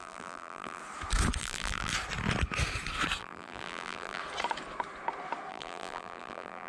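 A pack of deer hounds baying faintly in the distance, giving voice on deer they have just jumped. A loud burst of crunching footsteps in dry pine straw and leaves runs for about two seconds, followed by a few sharp single snaps.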